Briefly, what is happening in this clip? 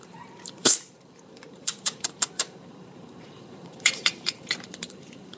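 Kitten crunching dry kibble.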